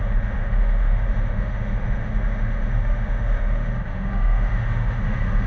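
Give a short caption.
Speedcar engine heard from the onboard camera, running steadily with a dense mechanical sound.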